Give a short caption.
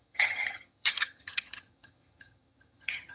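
Small plastic decorations and containers handled by hand: four short bursts of clicking and crinkling.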